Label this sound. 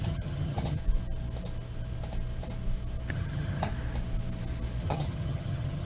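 computer mouse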